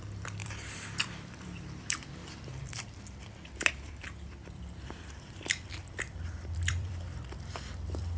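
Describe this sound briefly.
Close-up chewing and biting sounds of people eating fried rice, with sharp clicks and scrapes of metal spoons against ceramic plates scattered throughout.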